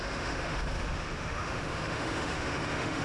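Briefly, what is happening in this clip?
Mercedes-Benz city bus engine running while the bus drives along, heard inside the cabin from the driver's seat. A high whine comes and goes, and there are a couple of short knocks.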